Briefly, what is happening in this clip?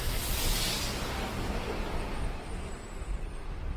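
Road traffic on a city avenue, with engines and tyres rumbling as vehicles pass close.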